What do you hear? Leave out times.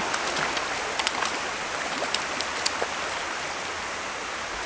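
Rushing water of a shallow stream riffle, a steady hiss.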